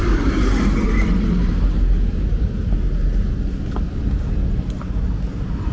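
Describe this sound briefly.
City road traffic.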